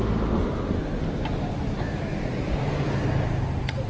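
Steady road traffic noise: vehicle engines running with a low rumble, and a few short clicks, the sharpest one near the end.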